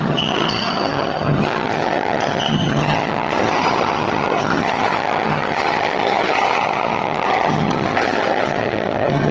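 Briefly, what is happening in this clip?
A squash rally on a wooden court: the ball cracks off the racquets and walls again and again, and shoes squeak briefly on the floor, all echoing in the hall. Voices talk underneath.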